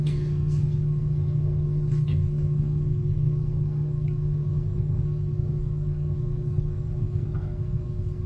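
A steady low drone with a fainter, higher tone held above it, unchanging, with a few faint ticks.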